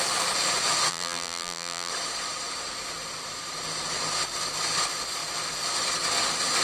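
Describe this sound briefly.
Wind rushing over a hood-mounted camera in a waterproof case as a Pontiac Fiero laps at track speed.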